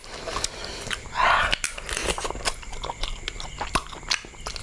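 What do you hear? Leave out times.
Close-miked eating of river lobster and spicy noodles: biting, chewing and crunching.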